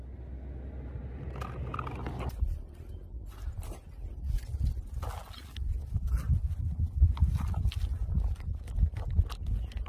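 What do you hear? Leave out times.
Gloved hand handling a cut plastic bottle and the soil around green onions planted in it.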